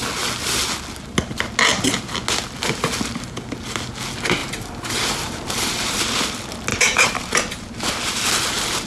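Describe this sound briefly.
Scissors snipping through a thin plastic produce bag, trimming the excess from around the rim of a mask, with the bag crinkling as it is handled. The snips are short and irregular, spread through the whole stretch.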